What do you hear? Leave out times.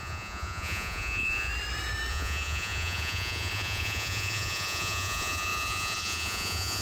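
SAB Goblin RAW electric RC helicopter spooling up.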